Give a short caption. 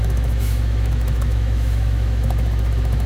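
Steady low rumble, an even band of noise below about 120 Hz with a faint hiss above it, unchanging throughout.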